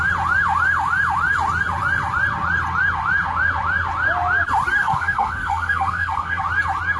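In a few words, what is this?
siren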